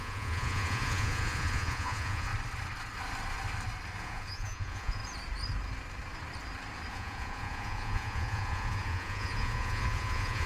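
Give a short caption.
Go-kart engine heard from on board while lapping, its pitch rising and falling several times as the throttle is opened on the straights and eased for the corners, with wind rumbling on the microphone.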